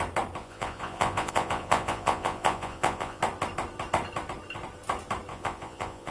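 A cat pawing at the inside of a front-loading washing machine's drum and door: a quick, uneven run of light taps and clicks, about four a second, growing fainter near the end.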